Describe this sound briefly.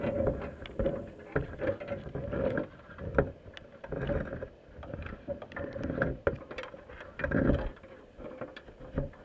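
Underwater: a crab crawling over the camera housing inside a wire crab pot, its legs and shell making many irregular clicks, taps and scrapes. A steady hum runs underneath.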